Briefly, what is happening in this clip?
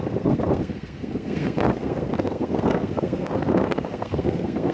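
Wind blowing across the microphone.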